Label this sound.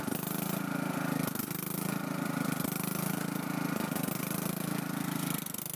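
lawn tractor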